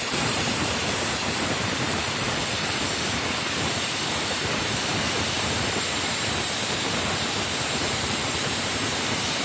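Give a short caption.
Handheld gas blowtorch burning with a steady hiss while it heats a rust-seized front brake caliper bolt to loosen it.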